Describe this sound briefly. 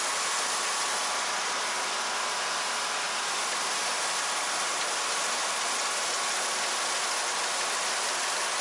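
Four-row rice combine harvester running steadily under load as it cuts and threshes heavily lodged rice: a loud, unbroken mechanical noise from the engine and working parts, with a faint hum.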